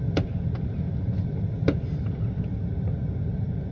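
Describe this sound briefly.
Distant fireworks popping.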